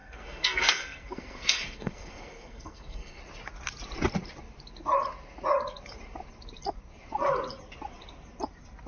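Caged chickens clucking: a few short calls, two close together about five seconds in and another a couple of seconds later, with scattered light knocks.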